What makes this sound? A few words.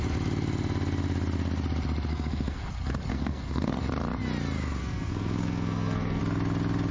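tractor engine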